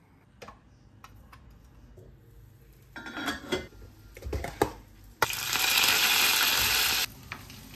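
Stovetop cooking: metal cookware and a steel lid clinking and clattering, then a loud sizzle of food in a hot pan for about two seconds that cuts off suddenly, followed by a softer frying sizzle.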